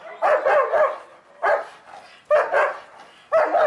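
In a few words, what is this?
dog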